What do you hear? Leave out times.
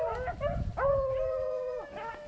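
A pack of beagles baying and bawling together in overlapping cries, nearly unbroken with a couple of brief lulls: hounds in full cry running a rabbit's scent trail.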